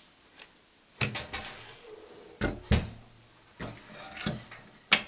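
A rifle being set into a Tanosteel ProRack gun rack and the rack's gun lock gate worked over its handguard: scattered knocks and clicks of gun against rack, a louder thump about two and a half seconds in, and a quick run of clicks near the end as the lock closes.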